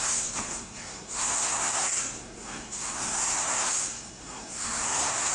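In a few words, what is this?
rug cleaning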